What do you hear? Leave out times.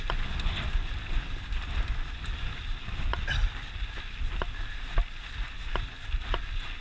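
Mountain bike rolling along a dry dirt singletrack: wind buffeting the action camera's microphone as a steady low rumble, with the hiss of tyres on the trail and scattered sharp clicks and rattles from the bike.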